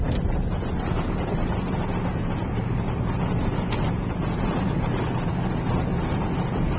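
A vehicle driving on a rough dirt road, heard from inside the cab: a steady engine and tyre rumble, with a few light knocks and rattles near the start and again about halfway through.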